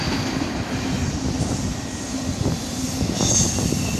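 Union Pacific double-stack container freight cars rolling past, a steady rumble with scattered wheel clacks. A steady high wheel squeal sets in near the end.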